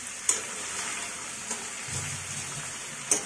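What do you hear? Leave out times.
Chicken pieces, potato, onion and tomato frying in oil in a wok, sizzling steadily as they are stirred, with a few sharp knocks of the stirring utensil against the pan, two of them loud.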